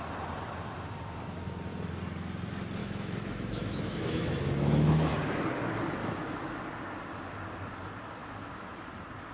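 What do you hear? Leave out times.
Motorway traffic passing.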